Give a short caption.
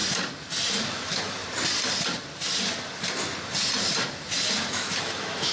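Automatic woven sack fabric cutting machine running, a fast, regular mechanical clatter as it feeds and cuts the fabric.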